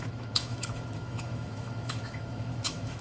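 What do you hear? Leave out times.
Close-miked eating sounds: sporadic sharp wet clicks and smacks of a mouth chewing, spaced irregularly, over a steady low hum.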